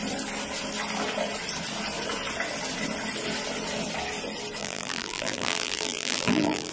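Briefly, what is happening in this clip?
Tap water pouring steadily into a plastic bucket, splashing as it fills.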